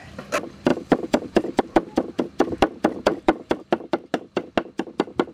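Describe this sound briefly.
Heavy cleaver chopping on a thick round wooden chopping block: a few separate knocks as garlic cloves are cut.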